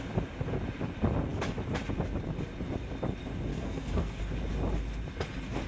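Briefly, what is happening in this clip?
Train 1395ra running at speed, heard from inside the car: a steady rumble and rattle of wheels on the track.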